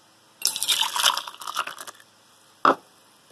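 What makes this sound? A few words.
pouring water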